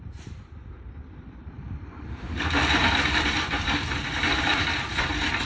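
Dump truck's engine rumbling low while its raised bed unloads crushed rock. About two and a half seconds in, a much louder rush of rock sliding and rattling out of the bed begins and keeps on.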